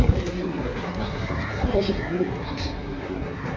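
A pigeon cooing faintly, a few low soft calls over steady outdoor background, with a couple of low thumps just at the start.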